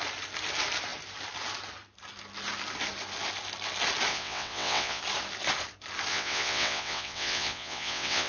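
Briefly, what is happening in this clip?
Plastic packaging crinkling and rustling as hands open a white plastic mailer bag and handle a silicone mold inside its clear plastic wrap.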